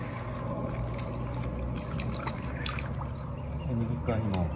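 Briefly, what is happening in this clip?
Baitcasting rod and reel being handled during a cast.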